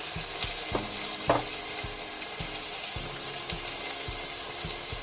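Meat and vegetables sizzling and crackling in the hot bowl of a REDMOND multicooker set to frying, with a couple of light knocks about a second and one and a half seconds in.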